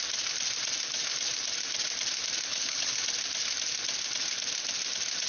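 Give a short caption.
Friden 1217 electromechanical printing calculator: a string of separate key clicks.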